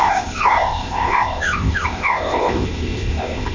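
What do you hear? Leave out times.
Puppies whimpering and yipping.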